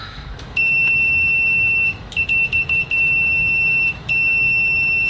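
SUETTLA S11 smart multimeter's continuity buzzer giving a loud, steady, high-pitched beep as its test leads are shorted together. About a second and a half after it starts it stutters into a few short chirps, and it drops out briefly once more before sounding steadily again.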